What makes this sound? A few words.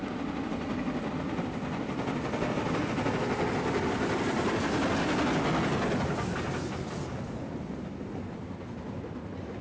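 steam train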